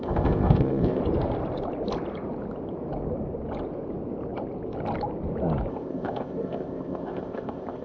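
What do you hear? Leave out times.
Choppy sea water sloshing, splashing and gurgling right against a waterproof camera held at the surface by a swimmer.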